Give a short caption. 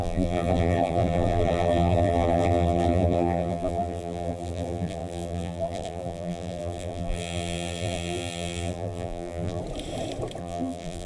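Scuba diver breathing through a regulator, heard muffled through an underwater camera housing.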